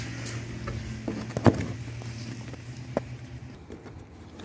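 Long-nose pliers gripping and twisting a plastic bungee-cord fitting in a kayak's hull to loosen it: a few sharp clicks and scrapes, the loudest near the middle. A steady low hum runs underneath and fades out about three seconds in.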